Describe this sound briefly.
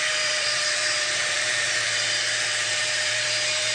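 A few faint knocks.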